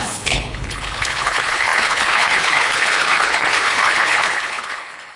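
The closing sung note of the show's finale stops under half a second in, and the audience applauds, the clapping fading out near the end.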